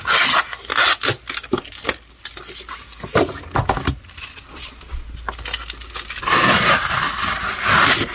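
Printed packing tape being ripped off a corrugated cardboard record mailer and crumpled by hand, in several short rips and crinkles with a longer stretch of tearing about two-thirds through. A few sharp knocks come from the cardboard being handled.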